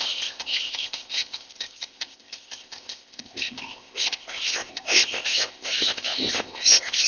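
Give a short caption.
Cormorant chicks begging with rapid, high-pitched squeaky calls in quick runs.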